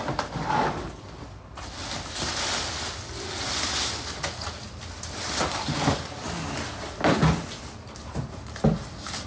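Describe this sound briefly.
Bay laurel sprigs and leaves rustling as they are handled and stripped from their stems by hand, with occasional sharp clicks and knocks.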